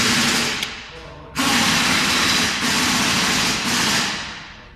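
Electric radiator cooling fan running with a steady rush and faint hum. The sound drops away about a second in, comes straight back about half a second later, then winds down near the end. The fan is working again on a new 30 A fuse after losing power to a failed speed-control resistor.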